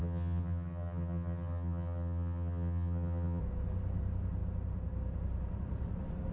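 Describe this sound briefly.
Volvo FH 540 truck's six-cylinder diesel running on the highway: a steady low engine and road rumble, with a faint whine slowly rising in pitch.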